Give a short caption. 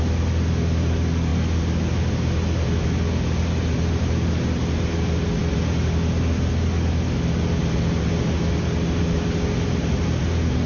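Cessna 152's four-cylinder Lycoming O-235 engine and propeller in cruise flight, a steady drone as heard inside the small cockpit.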